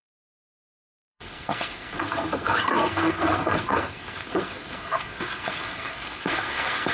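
Silence, then about one and a half seconds in, a run of small clicks and knocks, densest over the next two seconds and thinning to a few clicks near the end: metal bar clamps being loosened and a glued-up wooden panel lifted out of them.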